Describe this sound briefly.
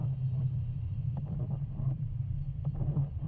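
Car driving on a wet mountain highway, heard from inside the cabin: a steady low drone of engine and tyres. Short, frequent mid-pitched sounds come and go over it.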